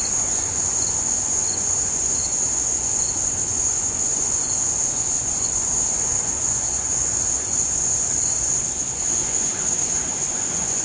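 Insect chorus in the garden: a loud, steady, high-pitched trill, with a second insect's fainter chirps repeating about once a second until about eight and a half seconds in.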